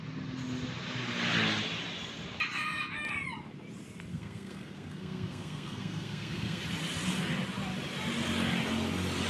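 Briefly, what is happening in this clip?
Street traffic of small motor vehicles passing, including a motorcycle tricycle's engine.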